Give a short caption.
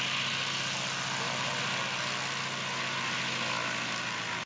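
Stinson Reliant's nine-cylinder radial engine and propeller running steadily at low power as the aircraft taxis on grass.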